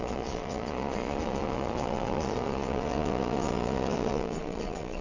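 Truck's engine and road noise heard from inside the cab while driving, a steady hum with a low engine drone that drops a little in level about four and a half seconds in.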